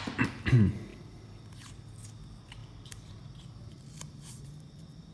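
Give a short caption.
Black vinyl electrical tape and plastic bottle caps being handled.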